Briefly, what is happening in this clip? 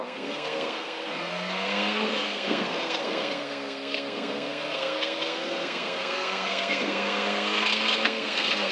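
Volvo 940 rally car's engine heard from inside the cabin, setting off from the stage start and accelerating hard.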